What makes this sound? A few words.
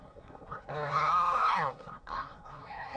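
waterfowl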